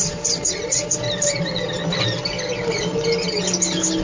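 Wood glue squeezed from a plastic squeeze bottle along a joint: a run of short, hissy squirts and splutters from the nozzle, densest in the first second and a half, then fainter. A faint steady low hum sits underneath.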